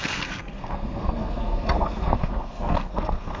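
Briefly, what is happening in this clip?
Water rushing and splashing around a towed bodyboard, with heavy wind rumble and many irregular splash hits on a camera mounted on the board.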